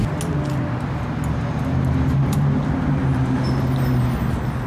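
A vehicle engine idling with a steady low hum, with a few faint clicks over it.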